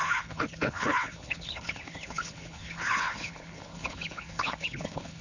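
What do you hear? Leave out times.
Mixed flock of ducks and chickens feeding at close range.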